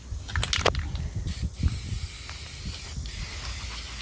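Aerosol can of black spray paint hissing as it sprays, with a steady hiss that starts about one and a half seconds in and breaks off briefly once. A few sharp clicks come before it in the first second.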